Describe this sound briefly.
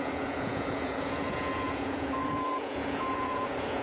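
Bobcat compact track loader's diesel engine running steadily under load with a constant low hydraulic drone, and a few short high tones now and then.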